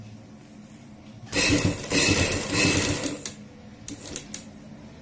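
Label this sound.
sewing machine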